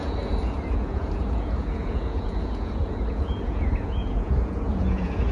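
Wind buffeting the microphone as a steady, uneven low rumble, with a few faint, short bird chirps about three and a half seconds in.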